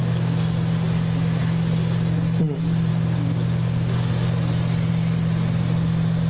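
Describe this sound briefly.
A guitar nut being rubbed back and forth on sandpaper to shave down its sides.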